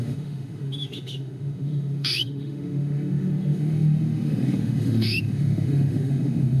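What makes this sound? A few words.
canary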